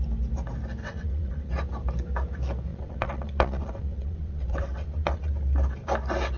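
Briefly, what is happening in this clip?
Small scratching, rubbing and clicking handling noises as fingers tug a looped twine and push a rubber damper ball to squeeze it through a hole in a damping plate, over a steady low hum.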